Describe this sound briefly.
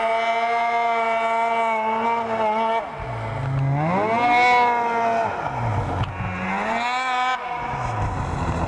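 Polaris two-stroke twin snowmobile engine run hard, revving up and falling off again and again as the sled turns and accelerates, its pitch climbing steeply several times, with short drops when the throttle is let off.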